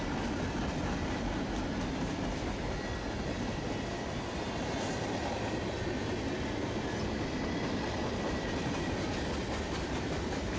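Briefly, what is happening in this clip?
Freight cars of a Canadian Pacific mixed freight train (tank cars and covered hoppers) rolling past at close range: a loud, steady rumble of steel wheels on the rails with rapid clickety-clack over the rail joints.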